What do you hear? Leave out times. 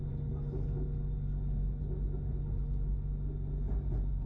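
BTS Skytrain car running on its elevated track, heard from inside: a steady low rumble and hum of the motors and wheels on the rails, with a faint steady whine.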